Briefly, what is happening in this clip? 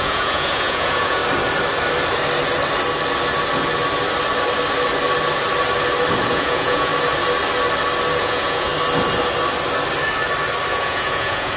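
Compressed natural gas rushing at high pressure from a fast-fill CNG dispenser into a semi truck's fuel tanks.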